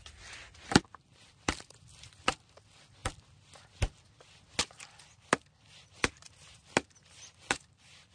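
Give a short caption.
A hammer striking thick ice again and again, chipping and cracking it: a steady run of sharp hits.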